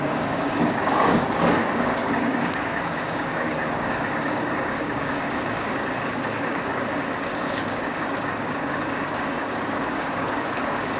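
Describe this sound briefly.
Scania CN113CLL city bus heard from inside the passenger cabin: its six-cylinder diesel and Voith automatic drivetrain running steadily at low speed.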